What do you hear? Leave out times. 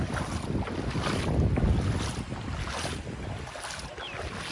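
Shallow seawater washing and fizzing over wet sand.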